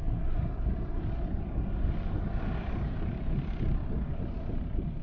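A loud rushing roar, like a passing aircraft, over a deep continuous rumble; the roar swells about halfway through.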